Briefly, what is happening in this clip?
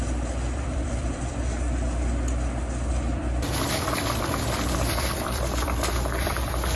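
Water boiling in saucepans on a gas stove, a steady bubbling hiss.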